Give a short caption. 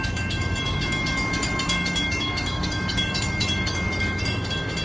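A diesel-hauled passenger train, led by an EMD GP7 or CF-7 diesel locomotive, rolls past over a grade crossing.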